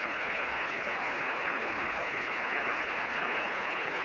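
Steady static hiss from a ham radio receiver on 40-metre SSB, 7.188 MHz, while no station is transmitting: the open channel between the handover and the other operator's reply. The hiss is even and unbroken, with no highs above the narrow SSB receive bandwidth.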